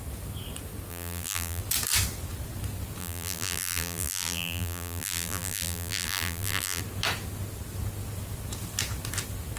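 Mini plastic building bricks clicking as they are pressed together and picked from a loose pile of pieces: a scattered run of short, sharp clicks, thickest in the middle and thinning out near the end.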